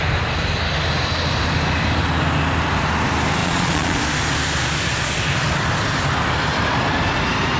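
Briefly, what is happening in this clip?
Airbus A320's two IAE V2500 turbofan engines at takeoff power as the jet starts its takeoff roll.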